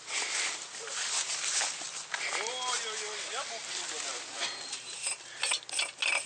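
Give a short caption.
Footsteps through grass and rustling, handling noise around a parked tractor.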